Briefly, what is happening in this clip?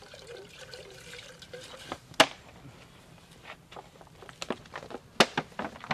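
Liquid being poured and trickling into a pot over a campfire.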